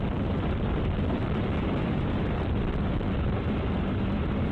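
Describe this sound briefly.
Model aeroplane's motor and propeller running steadily under heavy wind rush on the onboard camera's microphone.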